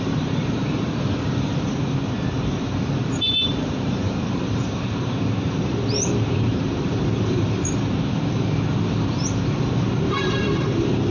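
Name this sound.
traffic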